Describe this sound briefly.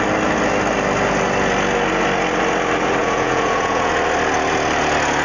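Loaded diesel logging trucks passing on a highway.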